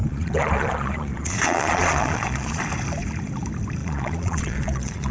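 Shallow river water sloshing and splashing as a hand scoop net is swept through it and lifted out, with one louder splash about a second in.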